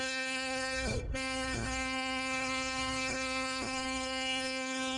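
A boat's horn sounding one long, steady blast at a single pitch, broken off briefly about a second in.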